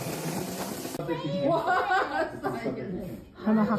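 Tap water pouring into a stainless steel bowl of water, cutting off suddenly about a second in. A voice follows, with some laughter.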